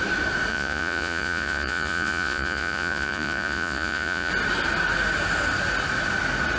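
Renfe Media Distancia electric train running past along the platform: a steady low rumble with a constant high whine held at one pitch.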